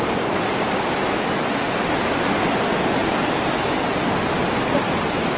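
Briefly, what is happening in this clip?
Ocean surf breaking on the shore, a steady rushing noise.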